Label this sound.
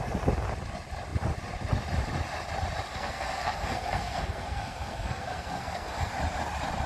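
paddle steamer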